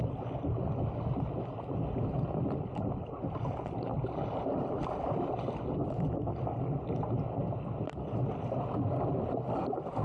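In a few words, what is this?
water splashing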